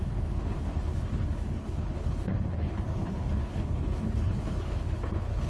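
Steady low rumble of a ferry boat under way, with wind on the microphone. Distant fireworks bang across the water: a sharp report about two and a half seconds in and a fainter one near the end.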